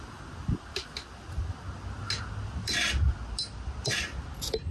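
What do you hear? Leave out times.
Axe chopping a large catfish into steaks: irregular heavy thuds of the blade through the fish into the board, mixed with sharper knocks and clinks.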